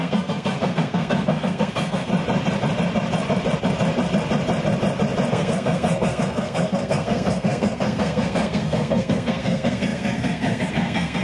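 FS class 740 two-cylinder 2-8-0 steam locomotive working hard past, its exhaust beating in rapid, even chuffs, about four a second, with its train of coaches rolling behind.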